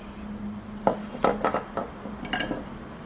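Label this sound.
wood carving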